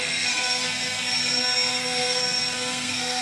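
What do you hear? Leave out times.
CNC router spindle running at speed with its bit cutting a relief carving into a wooden door panel: a steady whine of several pitches over the hiss of the cut.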